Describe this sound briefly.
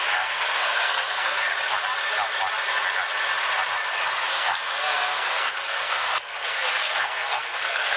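SkyTrak telehandler's diesel engine running close by, a steady noise throughout, with indistinct voices under it.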